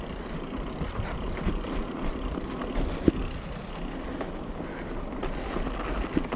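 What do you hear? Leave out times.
Mountain bike rolling along a dirt singletrack: a steady rumble of tyres on the dirt, with the bike rattling and knocking over bumps.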